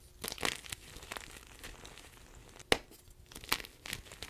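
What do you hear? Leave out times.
Blocks of dyed gym chalk being crumbled and crushed by hand: a continuous dry, powdery crunching with irregular sharp cracks as pieces break off, a few of them much louder than the rest.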